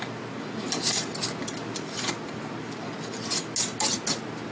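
Metal screw bands being hand-tightened onto glass canning jars: short scrapes and clicks of the metal rings on the jar threads and lids, a few scattered through, the loudest about a second in and again near four seconds.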